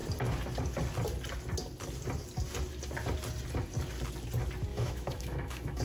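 Gloved hands working raw chicken wings in a stainless steel bowl, rubbing in seasoning with wet squishing and slapping sounds and irregular light knocks against the bowl.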